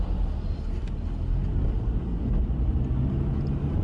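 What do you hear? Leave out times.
Car engine and tyre noise on a wet road, heard from inside the cabin.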